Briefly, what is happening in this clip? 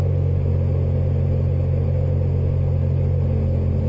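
Robin DR400 light aircraft's piston engine and propeller running at low taxi power, a steady low drone heard from inside the cockpit.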